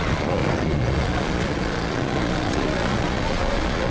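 A steady low rumble like a motor vehicle's engine running nearby, with faint voices and a few light clicks over it.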